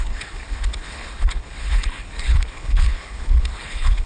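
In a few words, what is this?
footsteps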